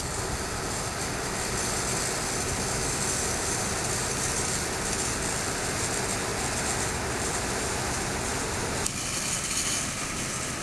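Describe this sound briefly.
Dredger's engines and discharge pump running steadily while the bow jet throws a continuous arc of dredged spoil into the water, a loud heavy drone mixed with rushing spray.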